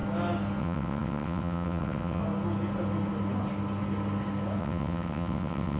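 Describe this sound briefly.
Electric potter's wheel motor running with a steady low hum, the lowest tone pulsing slightly and regularly as the wheel turns.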